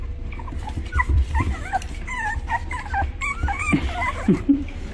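Several young puppies whimpering and yipping in a string of short, high squeaks as they play, with two louder, lower yelps about four and a half seconds in.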